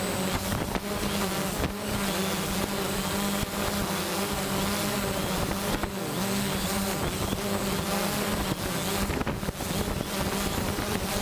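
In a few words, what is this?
motor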